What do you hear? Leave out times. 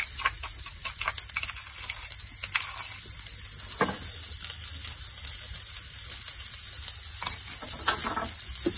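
A picada of garlic, toasted almonds, bread and tomato starting to fry in hot olive oil in an electric pan.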